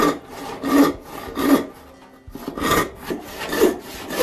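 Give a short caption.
Western handsaw cutting a red oak board by hand. Short, uneven strokes start the kerf with the thumb guiding the plate.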